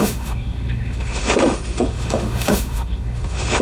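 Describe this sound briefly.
A series of sharp knocks falling in a loose repeating rhythm.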